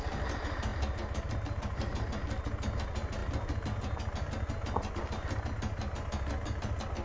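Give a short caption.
KTM 390 Adventure's single-cylinder engine running steadily with an even pulsing beat while the bike is ridden over a rocky dirt track.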